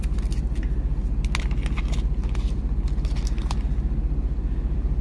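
A small plastic bead bag crinkling and rustling, with small clicks, as a glass coin bead is pulled out, over a steady low rumble; the crinkling dies away near the end.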